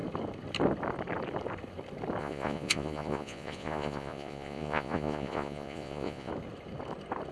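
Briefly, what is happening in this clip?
Ride noise from wheels rolling over asphalt: a rough steady rumble with sharp clicks and knocks from cracks and bumps, and wind on the microphone.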